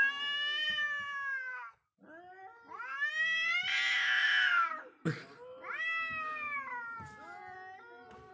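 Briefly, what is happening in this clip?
Two cats, a black-and-white cat and a grey tabby, yowling at each other in a face-off: about six long, wavering, drawn-out calls one after another with short pauses, two of them with a harsh, hissing edge. These are the threat yowls of a territorial standoff between cats.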